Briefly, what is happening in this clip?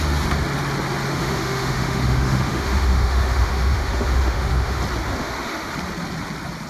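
Wind buffeting the microphone over rushing water on a moving motorboat, with the boat engine's steady low hum.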